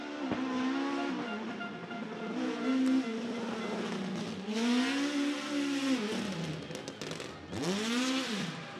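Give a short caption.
Rally car engine revving hard.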